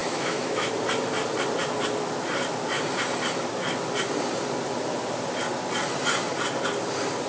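Double-edge safety razor, a Gillette Red Tip fitted with a new Personna blade, scraping through lathered stubble on the neck in short strokes. It makes faint, irregular scratches, several a second.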